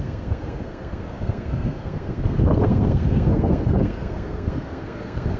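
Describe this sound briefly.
Ocean surf washing on a sandy beach, mixed with wind buffeting the microphone as a steady low rumble.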